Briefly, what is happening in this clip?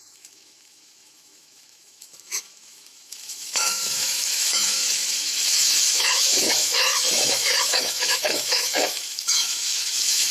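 Clam roast with onions and curry leaves frying in a metal wok.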